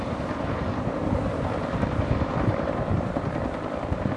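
Bell UH-1 Huey helicopter flying past, its two-blade main rotor giving a steady, rapid chop.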